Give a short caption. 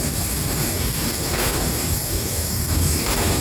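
Stationary sawmill steam engine running: a steady steam hiss over a low rumble.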